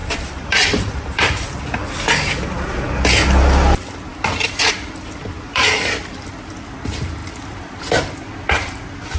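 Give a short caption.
Kitchen utensils knocking and clinking against pots and dishes, with some stirring.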